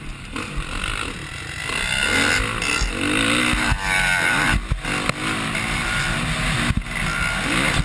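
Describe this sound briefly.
Dirt bike engine revving up and down as it is ridden hard over a motocross track, heard from a helmet-mounted camera with wind rush on the microphone. Sudden knocks come through again and again as the bike hits the bumps.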